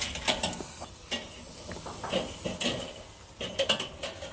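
Steel tongs clinking and scraping on metal as the charcoal baskets of a kettle grill are shifted under the hinged grate, to switch to indirect heat. Several sharp clinks come over the steady sizzle of bacon-wrapped pork medallions on the grate.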